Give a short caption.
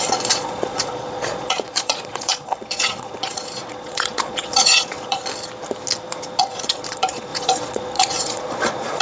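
Cutlery clinking and scraping against dishes during a meal, in many quick, irregular clicks, over a steady hum.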